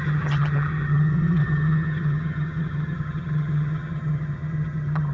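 Fire engine's diesel engine running steadily, a low even rumble heard from inside the crew cab, swelling slightly about a second in. A few light clicks come early on.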